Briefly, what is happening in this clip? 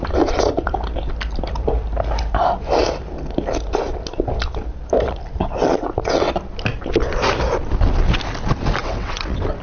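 Close-miked eating: wet chewing, biting and slurping of a saucy dish of wide strips, with irregular smacking clicks throughout.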